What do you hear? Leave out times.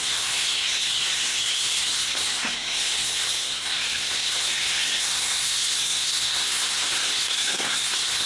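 Chicken pieces sizzling as they sear in a hot cast-iron skillet, with occasional clicks of a fork turning them against the pan.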